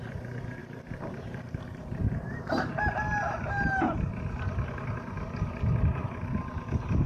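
A rooster crows once, a call of about a second and a half starting about two and a half seconds in, over a steady low rumble.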